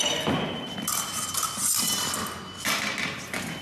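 Épée blades clashing: a string of sharp metallic clinks, the loudest about two seconds in.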